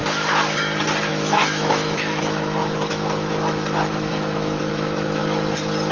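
Industrial drum wood chipper and its steel-plate infeed conveyor running with a steady mechanical hum, broken by a few sharp knocks, the loudest about one and a half seconds in and another about six seconds in.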